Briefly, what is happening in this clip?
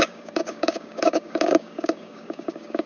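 Charcoal pencil faintly scratching across paper in quick hatching strokes, coming in bursts.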